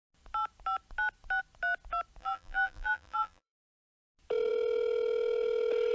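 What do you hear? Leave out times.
Telephone keypad touch-tones.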